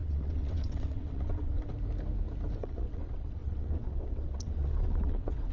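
Jeep on 40-inch mud-terrain tires crawling slowly along a rocky dirt trail, heard from inside the cab: a steady low engine rumble with scattered clicks and knocks as the tires climb over rocks and roots.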